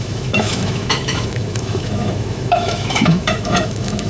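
Wooden spatula scraping and pushing cooked pasta out of a nonstick frying pan onto a serving plate: irregular soft scrapes and light knocks of spatula on pan, with the pasta sliding off.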